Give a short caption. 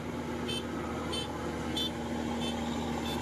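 Two Kubota DC-105X rice combine harvesters running steadily while cutting rice, a continuous engine drone.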